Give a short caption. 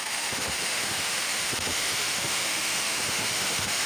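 Ground-level fireworks crackling: a loud, dense, continuous crackle of countless small pops.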